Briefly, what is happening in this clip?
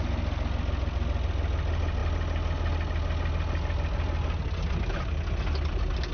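UTB 445 tractor's diesel engine running steadily, heard from inside the cab, its note shifting a few times.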